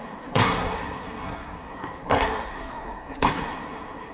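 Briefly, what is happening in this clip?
Aerial firework shells bursting in a long, irregular series of sharp bangs, each trailing off in an echoing tail.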